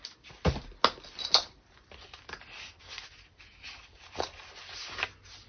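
Paper sheets and plastic binder sleeves being handled and leafed through: a faint rustle with a few sharp clicks and taps, the loudest about half a second in.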